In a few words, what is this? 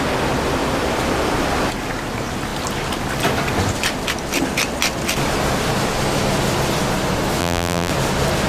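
kitchen noise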